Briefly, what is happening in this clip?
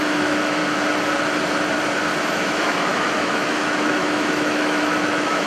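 Steady machine noise of a running aluminium cable-sheathing extrusion line: an even hiss with a few steady hums.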